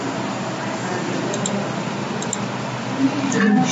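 Two faint computer mouse clicks a little under a second apart, over a quiet background hiss, with a faint murmur of voice near the end.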